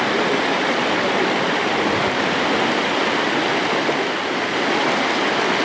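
Fast, shallow river rushing over rocks: a steady, even sound of flowing water.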